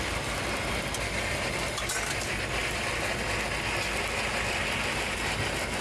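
Steady low rumble of an engine, with a few light clinks.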